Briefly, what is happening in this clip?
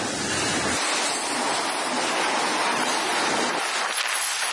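Double-stack container freight train passing close by, a steady rushing noise of wheels on rail.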